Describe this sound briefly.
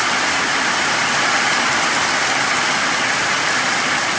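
Heavy rain pouring steadily onto leaves and muddy ground, a constant hiss.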